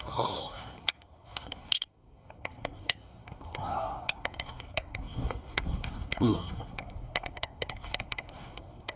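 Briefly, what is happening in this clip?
Footsteps crunching and crackling through dry fallen leaves, as irregular sharp clicks and scrapes.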